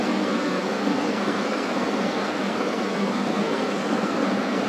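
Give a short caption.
Steady rushing noise of a ceiling fan running, with no change in level.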